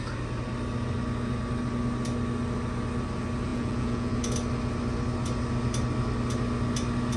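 Heat pump outdoor unit with its compressor running, a steady hum with a few faint ticks in the second half. It runs with suction and liquid pressures equalized, which the technician puts down to a reversing valve stuck in the middle that gave only a click and no swoosh when energized.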